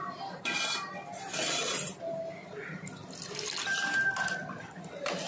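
A steel spoon stirring and scraping in a stainless steel bowl of curd, in several short strokes, with a brief metallic ring about four seconds in.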